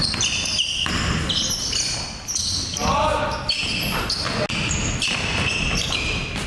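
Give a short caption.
Pick-up basketball in a gym: a ball dribbled on a hardwood floor, sneakers squeaking in short high chirps, and players' voices calling out a couple of times in the echoing hall.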